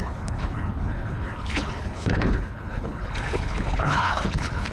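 Water splashing as a flathead is scooped into a landing net beside a kayak and the net is lifted out, water pouring off it. The loudest moment is a heavy splash or knock about two seconds in, with a shorter pitched sound around four seconds.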